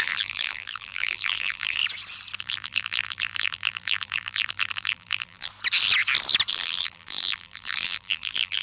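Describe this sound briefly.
A flock of edible-nest swiftlets calling: dense, rapid high-pitched twittering and chattering, the kind of call recording played to lure swiftlets into nesting houses.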